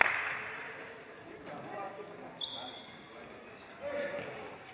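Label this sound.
futsal ball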